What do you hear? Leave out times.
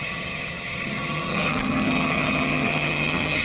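Dirt bike engine heard from on board while riding, its pitch shifting up and down with the throttle.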